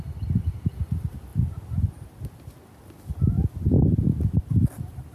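Irregular low thumps and rumble on a handheld phone's microphone as it is moved and carried, like handling noise and footfalls, with the heaviest cluster of thumps from about three to four and a half seconds in.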